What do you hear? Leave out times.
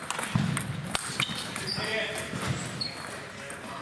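Table tennis rallies: the plastic ball clicking off bats and the table in quick, irregular exchanges, with indistinct voices in the background.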